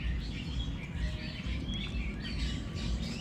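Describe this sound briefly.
Small birds chirping again and again in short calls over a steady low rumble.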